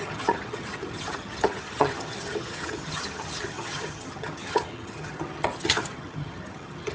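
Wire whisk beating wet flour batter in a stainless steel bowl: a steady wet stirring with irregular light clinks of the whisk against the bowl, the sharpest clink about six seconds in.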